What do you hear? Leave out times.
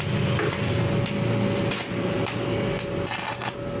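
Stick (arc) welding on the steel side rail of a roll-up shutter: the electrode arc crackles and sizzles with irregular sharp pops over a steady hum.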